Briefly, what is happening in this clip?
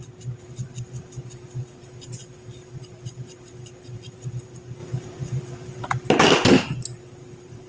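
Small handling noises of tools and vape parts on a table.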